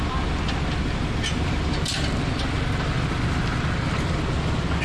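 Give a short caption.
Steady city street traffic with engines running.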